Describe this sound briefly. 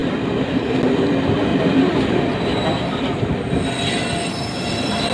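Passenger train coaches rolling past close by, a steady rumble of wheels on the rails throughout.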